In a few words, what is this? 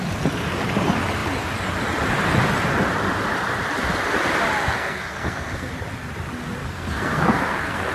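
surf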